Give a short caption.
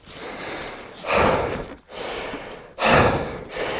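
A man breathing hard and out of breath.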